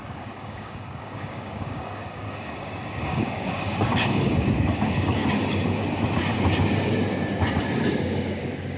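JR Kyushu 821 series electric train approaching and running past close by, its noise building about two and a half seconds in, with a series of sharp clacks as its wheels cross the rail joints.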